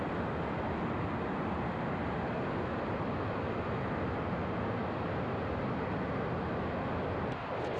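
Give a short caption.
Loud, steady rush of a river cascade pouring through a narrow sandstone slot canyon.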